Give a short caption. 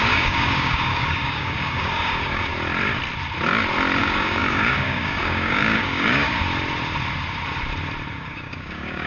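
Dirt bike engine heard from the rider's helmet camera, revving up and down through the gears as the bike rides along.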